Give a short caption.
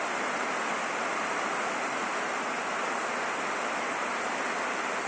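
Steady rain falling and hitting a roof, an even hiss with no let-up.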